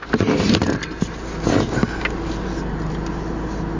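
Knocks and rustles of a camera being handled and set in place in the first two seconds, over a steady low hum from the car.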